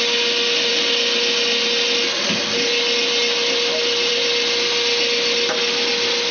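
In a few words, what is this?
electric motor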